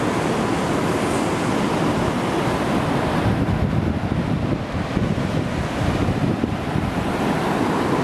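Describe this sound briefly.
Upper Glen Alpine Falls: a steady, loud rush of water cascading over granite boulders and ledges.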